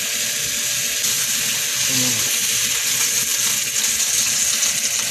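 Marinated chicken pieces sizzling in a frying pan with a steady hiss of hot fat as they are moved with tongs and a wooden spatula. The chicken is fully pan-grilled and being lifted out.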